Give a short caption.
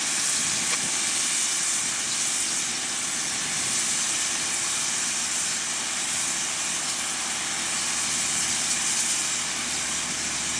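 Tractor engine running steadily under load while it pulls and drives a small round straw baler, the machinery making a continuous hissing mechanical noise.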